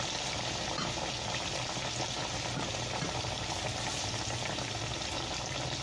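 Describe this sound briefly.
Sliced plantains frying in hot oil in a pan: a steady sizzle of fine crackles.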